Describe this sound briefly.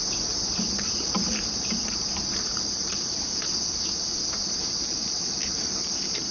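A steady, high-pitched insect chorus of crickets.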